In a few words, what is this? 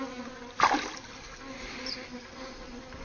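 insects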